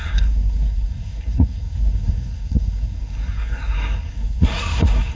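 Low steady wind rumble on the phone's microphone, with a few dull thumps from the phone being handled, the loudest about four and a half seconds in, and a couple of soft breaths.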